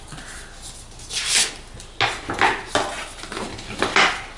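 Pages of a book being opened and leafed through: a series of short papery rustles, about six of them.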